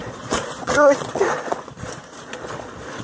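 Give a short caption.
Lowered bicycle rattling over a rough dirt trail, with irregular sharp knocks as its low frame strikes the ground and roots.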